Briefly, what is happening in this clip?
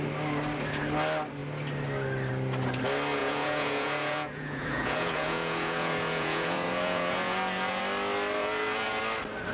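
Car engine heard from inside the cabin while driven hard through an autocross course: it revs up and falls back again and again under hard acceleration, lifts and braking, with the tyres squealing at times.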